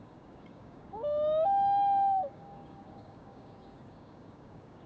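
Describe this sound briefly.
Common loons calling.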